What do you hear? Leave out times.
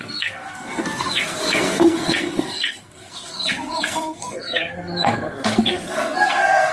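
Chicks peeping over and over.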